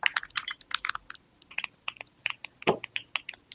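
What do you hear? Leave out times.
Close-up food-preparation sounds.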